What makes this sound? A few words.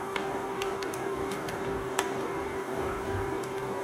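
frying egg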